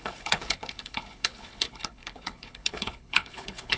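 Irregular light clicks and taps of hard plastic as the clear plastic lid of a plastic shower drain sump box is handled and set on the box.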